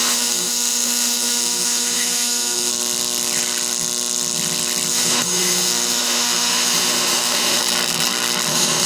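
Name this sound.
electric arc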